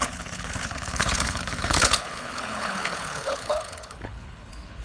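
Downhill mountain bike clattering down concrete stairs: irregular knocks and thuds as the wheels drop off the steps, with rattling from the bike. The loudest knock comes about two seconds in, and the noise eases off after about four seconds.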